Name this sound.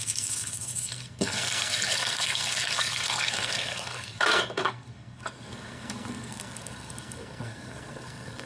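water tap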